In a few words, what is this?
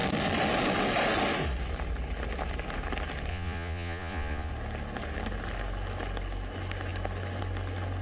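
floodwater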